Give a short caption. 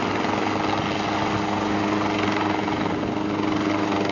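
A small piston-engine helicopter's engine and rotor run steadily as it lifts off its dolly and hovers.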